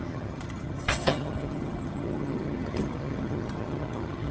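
Steady hum of street traffic, with a few sharp clicks, the loudest about a second in.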